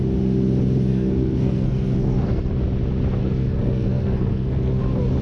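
Sportfishing boat's engines running steadily under way, a constant low drone, with water rushing along the hull.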